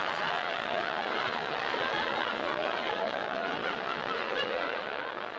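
Large audience laughing heartily after a punchline, a dense sustained roar of laughter that eases slightly near the end.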